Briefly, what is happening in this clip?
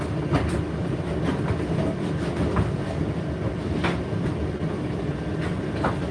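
Indesit IDC8T3 condenser tumble dryer running mid-cycle: a steady motor hum and drum rumble, with irregular light clicks and taps as the load tumbles.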